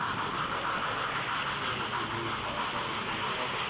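OO gauge model train running along the track, heard close up from a camera riding on it: a steady whirring, rattling hiss from its motor and wheels on the rails.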